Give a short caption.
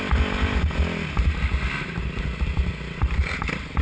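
Off-road motocross bike engine revving up and down as it is ridden hard over a rough dirt track, heard from a helmet-mounted camera. Heavy low wind buffeting on the microphone and occasional knocks from bumps run throughout.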